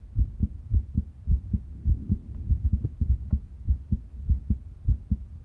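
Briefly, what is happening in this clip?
Human heartbeat picked up close against the chest.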